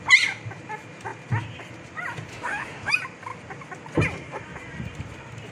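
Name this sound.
puppy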